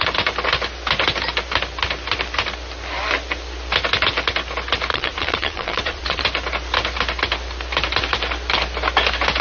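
Typewriter being typed on: quick, uneven runs of key strikes, with a short pause about three seconds in.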